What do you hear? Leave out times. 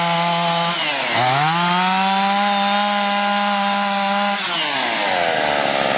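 Two-stroke chainsaw cutting into ice.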